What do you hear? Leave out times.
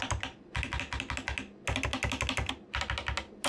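Fast typing on compact mechanical keyboards with Gateron optical switches: a dense, steady run of key clacks broken by short pauses.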